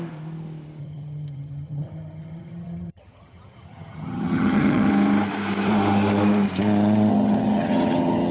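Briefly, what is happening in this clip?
Three rally cars, one after another, driving hard through a gravel-stage bend, each engine revving up and down in pitch as it passes, among them a BMW E30 M3's four-cylinder. The passes are cut together, each breaking off suddenly.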